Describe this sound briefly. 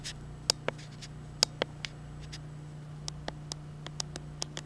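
Steady low hum of running room equipment.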